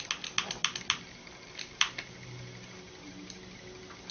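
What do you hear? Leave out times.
Hot glue gun in use.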